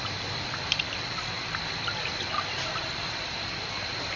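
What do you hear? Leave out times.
Hands swishing and squeezing duck ovary and immature yolks in a steel bowl of water: soft sloshing and trickling with small splashes. A faint steady high tone runs behind it.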